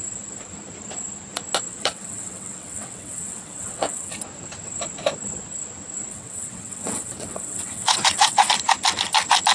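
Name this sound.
deep frying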